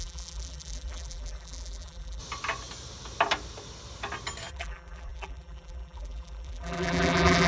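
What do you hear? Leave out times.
A few faint clicks and knocks.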